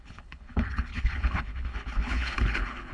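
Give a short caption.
Handling noise from a GoPro camera being moved and mounted.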